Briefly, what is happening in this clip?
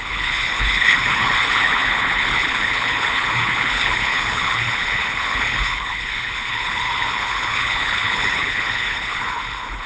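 Airflow rushing over the microphone of a camera on a paraglider in flight: a steady wind roar and hiss.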